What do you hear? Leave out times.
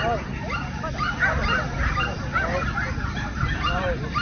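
Dogs barking repeatedly over a steady background of people talking.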